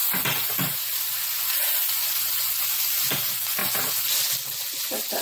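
Lemon halves and butter sizzling steadily in an electric skillet, with a few light knocks scattered through.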